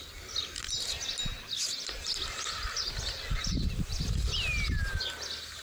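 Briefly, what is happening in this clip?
Small birds chirping and calling, with a few quick falling whistles, over intermittent low rumbles.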